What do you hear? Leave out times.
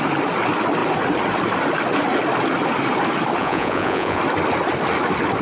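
Steady, even rushing noise like running water.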